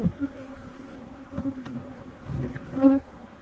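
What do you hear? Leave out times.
Many honeybees buzzing around an opened hive, a steady hum. A few short knocks of the wooden hive boxes and frames being handled break through it.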